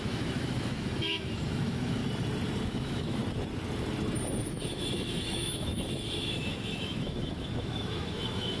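Busy street traffic: vehicles running and passing steadily, with vehicle horns honking. A short sharp click a little under one and a half seconds in.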